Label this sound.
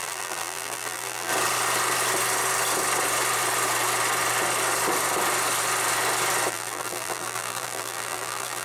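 film projector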